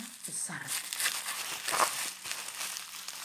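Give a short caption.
Bubble wrap crinkling and rustling as it is unwrapped by hand.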